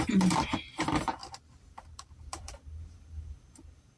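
Light clicking and rattling of plastic makeup cases and packaging being handled: a busy cluster in the first second and a half, then a few scattered single clicks.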